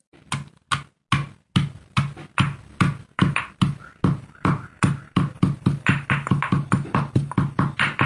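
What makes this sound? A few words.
mortar and pestle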